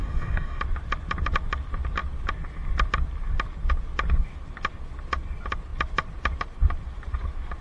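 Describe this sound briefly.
Wind rumble on a helmet-mounted camera microphone while riding a bicycle, with many light, irregularly spaced clicks and ticks over it.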